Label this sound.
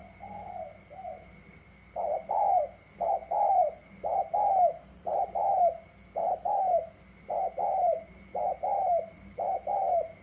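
spotted dove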